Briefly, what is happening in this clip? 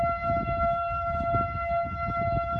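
Outdoor tornado warning siren sounding a steady, held tone, signalling a tornado warning.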